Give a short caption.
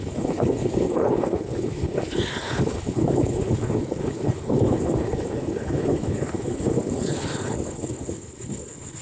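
Wind buffeting the microphone in a steady rumble.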